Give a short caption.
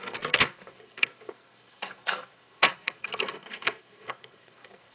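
Plastic Lego bricks being handled and pulled apart: irregular sharp clicks and clacks of brick on brick and on the tabletop, with short sliding and scraping rubs between them.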